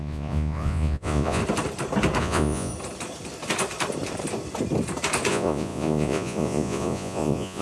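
Narrow-gauge passenger train running along the track, the carriage rattling with irregular knocks from the wheels and running gear. There is an abrupt cut about half a second in.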